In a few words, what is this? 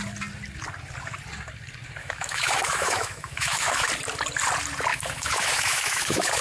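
water splashing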